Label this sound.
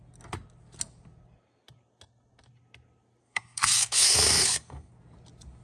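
cordless drill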